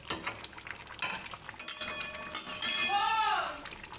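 Metal spoon stirring and scraping in a pot of chicken curry, with several sharp clinks against the pot as the curry sizzles. About three seconds in there is a short squeak that rises and falls in pitch.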